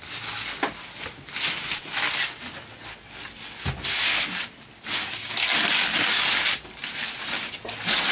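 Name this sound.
plastic wrap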